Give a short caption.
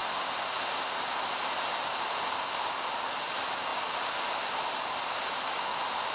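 Steady static hiss on the audio track of an analog FPV video downlink as recorded by the ground station's DVR. It is even throughout, with faint steady tones underneath.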